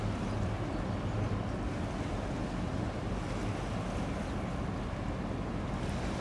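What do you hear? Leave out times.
A container ship under way.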